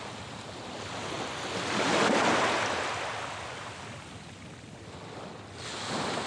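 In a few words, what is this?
ocean waves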